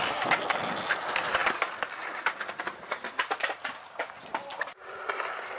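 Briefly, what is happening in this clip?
Skateboard wheels rolling loudly on rough concrete, with sharp clacks of the board hitting the ground.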